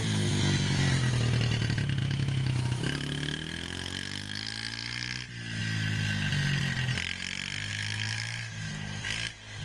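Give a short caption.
Yamaha TT-R50 dirt bike's 50cc single-cylinder four-stroke engine running as the bike rides away and circles. Its pitch rises and falls again and again as the throttle opens and eases off.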